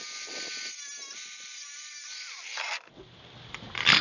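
Small cordless cut-off grinder running with a steady high whine, then spinning down with falling pitch and stopping about three seconds in. A few light clicks of handled metal pipe near the end.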